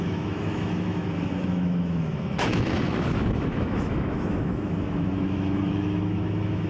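An M109A6 Paladin 155 mm self-propelled howitzer fires once, about two seconds in: a single sharp blast that rings on for about a second. Under it an engine runs steadily.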